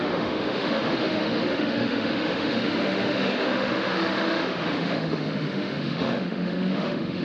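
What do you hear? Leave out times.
Several speedway motorcycles racing together, their single-cylinder engines merging into one steady drone.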